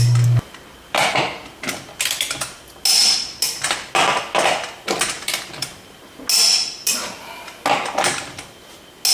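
Torque wrench on a wheel's lug nuts: sharp metallic clicks and clacks about once a second as the wrench is seated on each nut and clicks at the set torque of 100 foot-pounds.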